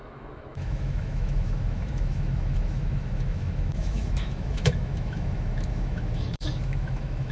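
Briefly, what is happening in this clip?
Steady low road and engine rumble inside a moving car's cabin.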